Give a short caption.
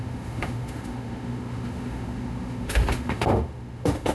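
Scattered knocks and clicks of handling over a steady low hum.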